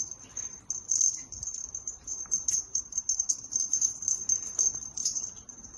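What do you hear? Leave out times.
A small bell jingling in short, uneven bursts as a cat wand toy is shaken and batted, with a few soft thumps of cats pouncing on the floor late on.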